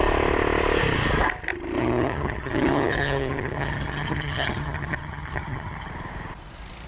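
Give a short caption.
Pit bike engines revving as the bikes ride a dirt track.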